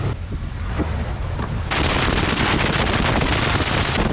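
Wind buffeting the microphone on a small aluminium boat running at speed, over the steady drone of its outboard motor; the rushing noise grows louder and brighter about two seconds in.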